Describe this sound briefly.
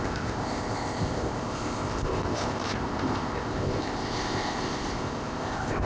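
Outdoor waterside ambience, mostly wind buffeting the microphone, with faint distant voices.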